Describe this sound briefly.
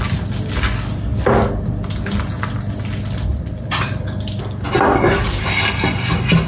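A spatula scraping and knocking in a glass mixing bowl, and wet leek filling being scraped out and dropping into a metal loaf tin: scattered clicks and a few sharp knocks over a faint steady hum.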